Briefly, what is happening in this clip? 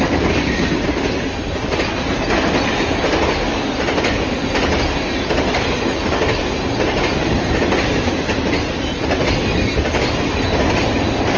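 Freight train of tank cars rolling past on the rails: a steady, loud rumble of steel wheels with a continuous clatter of wheels over rail joints.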